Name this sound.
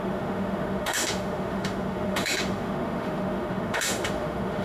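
ink tank cap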